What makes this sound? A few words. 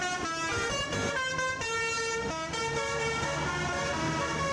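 bus horn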